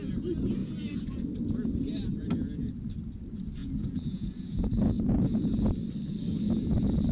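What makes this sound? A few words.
outboard motor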